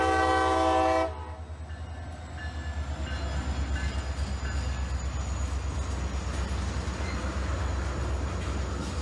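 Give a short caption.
CSX diesel locomotive sounding its multi-tone air horn for the grade crossing.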